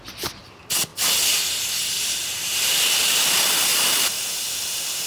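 Compressed air hissing out of a small 220 V air compressor's tank through its outlet quick-coupler, the valve pushed open with a screwdriver to bleed the tank down from about 6 bar. A couple of metal clicks come first, then the hiss starts about half a second in, grows louder midway and eases slightly later on.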